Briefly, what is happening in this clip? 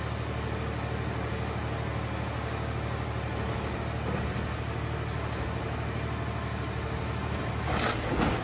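Hydraulic car-shell baler running steadily under load, its power unit humming as the press lids fold down and compact a scrapped car body.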